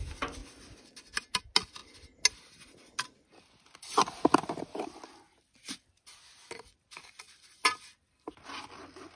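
Steel trowel scraping wet mortar and tapping against granite stones as mortar is packed into the joints of a stone wall: scattered sharp clicks and taps, with a longer scrape about halfway through.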